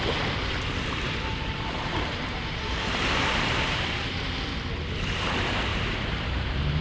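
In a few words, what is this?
motocross bikes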